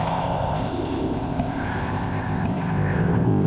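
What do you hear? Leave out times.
Several racing pit bikes' small engines, revving hard with the pitch climbing and dropping again and again through gear changes and corners, their notes overlapping as the bikes pass.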